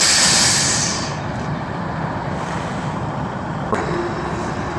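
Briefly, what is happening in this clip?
Hi-rail boom truck's diesel engine running.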